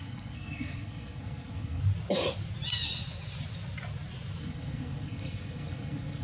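A loud, short cough-like burst a little over two seconds in, followed about half a second later by a smaller, sharper call. Under it run a steady low hum and a few faint high chirps in the first second.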